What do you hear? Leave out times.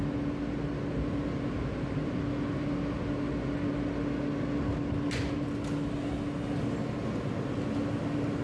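Inside an R160 subway car as it slows into a station and stops.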